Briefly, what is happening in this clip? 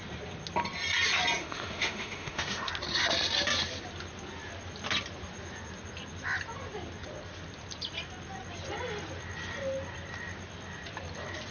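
Eating by hand from a stainless steel plate: light clicks and scrapes of fingers and food against the steel.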